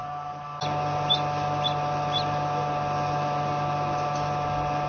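Steady electric hum of an egg incubator, with three short high peeps from a newly hatched Cayuga duckling about half a second apart, starting just over a second in.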